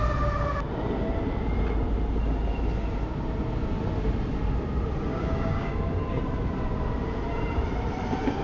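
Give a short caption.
Electric skateboard riding on city pavement: a steady rumble of wheels and wind, with whines that slide down and back up in pitch as speed changes.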